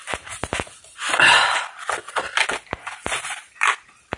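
Paper and card being handled and pressed flat on a cutting mat: a few light taps and clicks, then a brief rustle of paper sliding about one and a half seconds in, followed by scattered small clicks and soft rustles.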